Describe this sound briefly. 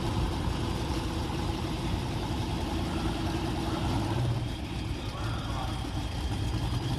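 Pickup V8s idling at a drag-strip start line.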